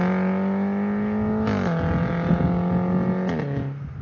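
Mercedes-Benz C300's turbocharged four-cylinder engine through an Armytrix aftermarket exhaust, driving away and fading. Its note steps down in pitch three times, each step marked by a short crack, as it shifts up.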